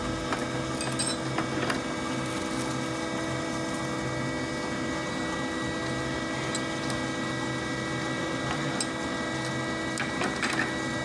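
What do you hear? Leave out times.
Steady hum of running machinery, with scattered light metal clicks and knocks as the upper mold of a soap stamping machine is handled and lifted out.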